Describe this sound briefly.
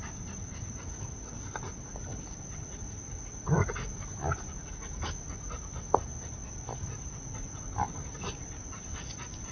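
Rottweiler panting as it noses and paws at rocks, with a few scattered short knocks and scrapes from the rocks.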